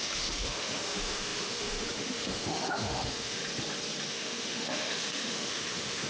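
Small bream and crappie frying in a pan: a steady sizzle, with a few faint knocks.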